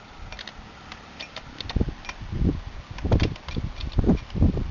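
Light metallic clicks and taps of steel transaxle gears being worked into mesh by hand in an aluminium case. From about two seconds in, a low rumbling noise comes and goes in gusts.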